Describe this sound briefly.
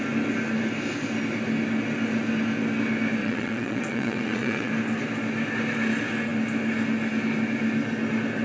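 Coal train's cars rolling past.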